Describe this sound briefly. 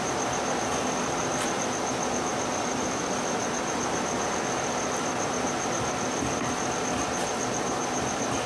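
Cricket trilling steadily, one continuous high-pitched, rapidly pulsing chirr, over a faint hiss. A few small clicks.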